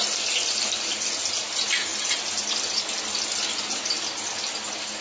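Sliced onions frying in hot ghee in a stainless steel pot: a steady sizzle with fine crackles and a few louder pops about two seconds in.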